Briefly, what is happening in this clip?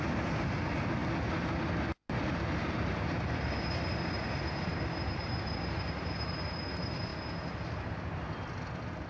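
British Rail Class 37 diesel locomotive with its English Electric V12 engine running as it passes through the station, the engine hum and wheel noise strongest as it goes by.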